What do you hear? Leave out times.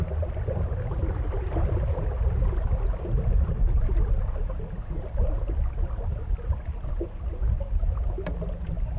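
Wind buffeting the microphone and water gurgling along the hull of a small sailing skiff under way in light air.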